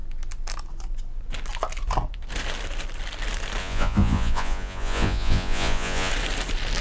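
Packaging crinkling and rustling as hands rummage through a shipping box: scattered taps and clicks at first, then steady dense rustling from about two seconds in.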